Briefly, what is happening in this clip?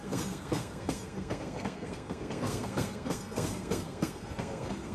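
Melbourne suburban electric train: a steady hum.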